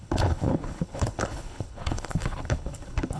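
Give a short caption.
Clear slime full of small foam beads being squeezed and kneaded by hand, giving a dense, irregular run of crackles and crunches.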